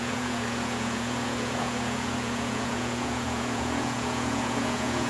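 A steady background hum with a constant hiss, unchanging throughout.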